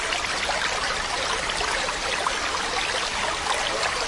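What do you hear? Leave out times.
Shallow stream water running steadily over pebbles, an even trickling rush.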